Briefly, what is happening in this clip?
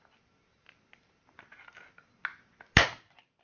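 Plastic case of a cable-modem battery pack being pried open with a plastic pry tool and pliers: irregular scraping and creaking broken by several sharp plastic cracks and snaps as the glued seam gives.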